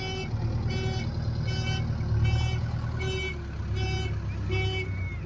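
JCB 3DX backhoe loader's diesel engine running under load, with its reversing alarm beeping steadily about twice a second as the machine backs over the ground with its bucket.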